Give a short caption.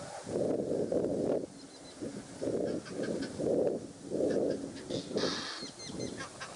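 Birds calling.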